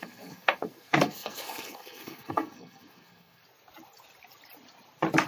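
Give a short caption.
Water splashing and sloshing around a small boat, with a few sharp, separate knocks.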